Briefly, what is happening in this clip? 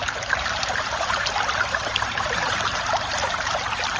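Rushing stream running over rocks: a steady, unbroken water noise.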